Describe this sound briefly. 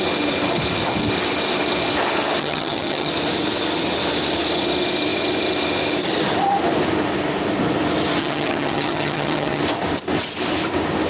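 Copper tube cutting and end-forming machine running.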